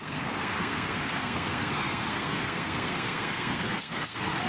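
Swollen floodwater rushing steadily past, a constant, even noise of fast-moving water.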